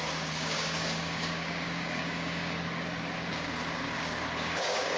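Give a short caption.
Tractor diesel engine running under load to drive a Hardee Brush Tiger hydraulic rotary cutter, which chops through cedar brush and limbs with constant crackling and snapping of wood.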